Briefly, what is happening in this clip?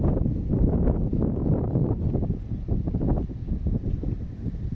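Wind buffeting the microphone in strong gusts.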